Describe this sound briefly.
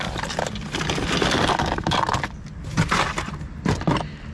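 Hands rummaging through a cardboard box of small loose items such as stones and jewelry: scattered clicks and knocks.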